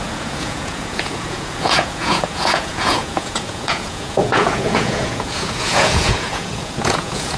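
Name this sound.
origami bird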